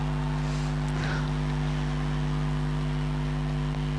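Steady low electrical buzzing hum of several fixed tones, unchanging in pitch and level. There is a faint brief rustle about a second in and a click near the end.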